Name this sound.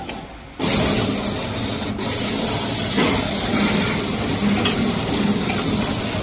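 packaging machine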